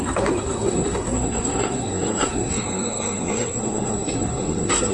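Tumble dryer running with a steady hum, with a few light clicks and rustles of napkins being handled.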